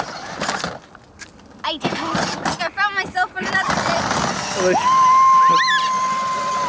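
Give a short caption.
Battery-powered Kid Trax Kia Soul ride-on toy car driving over asphalt: its motor and wheels make a steady running noise.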